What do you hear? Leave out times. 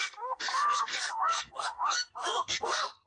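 Recorded calls of black-crowned night herons: short calls in rapid, almost unbroken succession.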